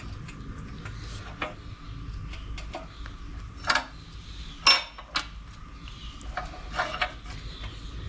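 Scattered metal clinks and knocks from a bench vise and a small-engine carburetor being handled as a new fuel inlet fitting is pressed into the carb body. The sharpest come about three and a half and four and a half seconds in, the second one with a short metallic ring. A steady low hum runs underneath.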